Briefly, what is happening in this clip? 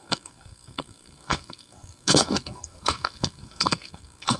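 Footsteps on a stony dirt trail: sharp crunches and scrapes of feet on loose stones and gravel at an uneven walking pace.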